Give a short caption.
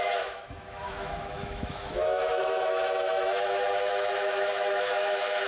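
Steam locomotive No. 110's chime whistle sounding several tones at once, blown as two long blasts, one short and one long: the standard grade-crossing signal. After the last blast, the train's running noise continues.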